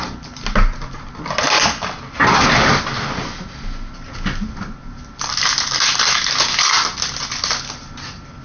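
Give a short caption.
Foil hockey-card pack wrappers crinkling and rustling in hand as packs are opened, in irregular bursts.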